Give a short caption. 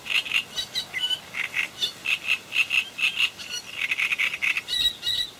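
An animal calling.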